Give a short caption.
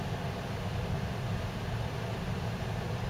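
Steady low rumble of a car driving, heard from inside the cabin, with tyre noise on the wet, slushy road.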